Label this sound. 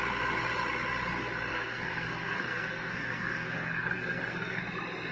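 tractor engine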